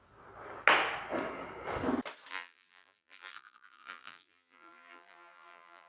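Microfiber cloth rubbing over car paint, wiping off cutting compound: a rustling swipe starting about a second in and lasting about a second. Then faint clicks and handling noises, with a faint high beep repeating about three times a second near the end.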